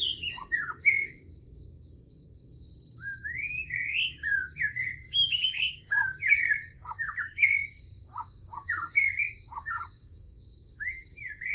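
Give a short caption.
Songbirds singing in short phrases that rise and fall, with brief pauses between them, over a steady high-pitched trill of insects.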